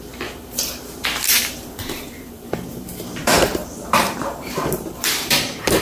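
Handling noise of a countertop convection oven being loaded: a string of separate sharp knocks and clicks as metal racks and trays are slid into it, the loudest a little past halfway.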